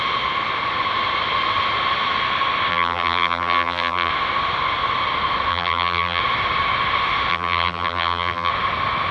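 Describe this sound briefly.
Distant B-52H Stratofortresses taxiing: their Pratt & Whitney TF33 turbofan engines make a steady high whine over a rushing hiss.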